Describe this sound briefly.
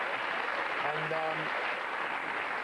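Studio audience applauding and laughing.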